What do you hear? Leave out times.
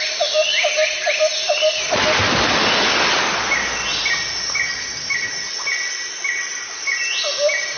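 Nature ambience from a background soundtrack: many birds chirping and whistling in short repeated phrases, over a steady pulsing trill.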